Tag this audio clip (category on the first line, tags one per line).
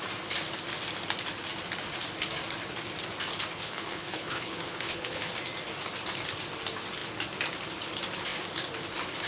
Soundscapes > Nature
weather
birds
rain